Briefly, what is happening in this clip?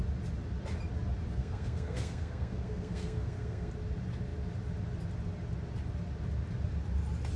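Amtrak passenger train heard from inside the coach while moving at speed: a continuous low rumble and rattle of wheels on the rails.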